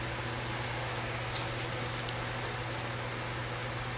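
Steady low hum with an even hiss, like a fan or air conditioner running in a small room, and a few faint light clicks about a second and a half and two seconds in.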